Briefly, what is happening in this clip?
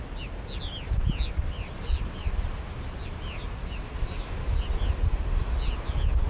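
Small birds chirping over and over in short falling chirps, with wind gusting against the microphone in low rumbles that come and go.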